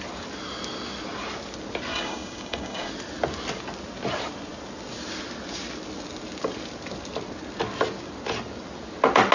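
Scrambled eggs sizzling faintly on a stovetop griddle while a spatula stirs and scrapes them, with small scattered scrapes and clicks. Near the end comes a quick run of about five loud, sharp, ringing taps: the spatula knocked against the pan.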